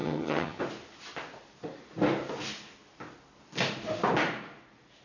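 About six irregular knocks, thuds and scrapes of a person moving about a small room, handling furniture as he goes to a desk.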